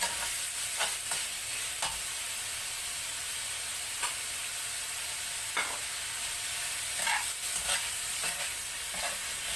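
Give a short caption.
Sliced pork and black fungus sizzling in hot oil in a stainless steel wok, with a metal spatula stirring and scraping against the pan.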